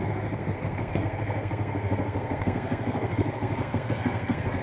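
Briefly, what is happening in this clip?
Predator 212 single-cylinder four-stroke engine of a homemade mini chopper running as the bike is ridden.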